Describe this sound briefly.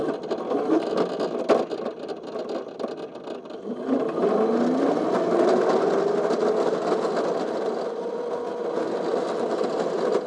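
Go-kart motor running under way.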